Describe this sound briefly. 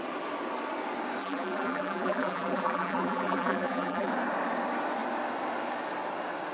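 Large-scale (1:22.5) model train running along its track, with a steady rolling rumble of wheels and drive.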